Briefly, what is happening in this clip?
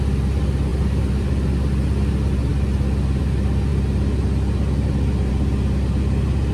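Light spotter plane's engine running steadily, a constant low engine hum heard from on board the aircraft.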